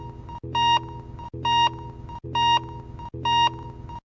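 Countdown-leader beeps: five short, high, steady-pitched beeps, one a second, each marking a number as the count runs down to one.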